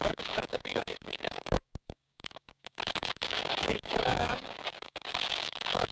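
Harsh, crackling road and engine noise of the rally car driving a gravel stage, picked up inside the car. It comes in two long stretches that cut in and out abruptly, with a second of silence between them.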